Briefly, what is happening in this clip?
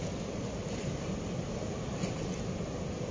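Steady rush of fast, turbulent water pouring from the open sluice gates of a river weir.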